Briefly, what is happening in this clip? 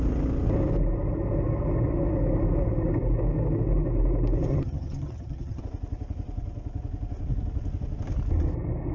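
Kawasaki KLR 650's single-cylinder four-stroke engine pulling under throttle on a dirt trail.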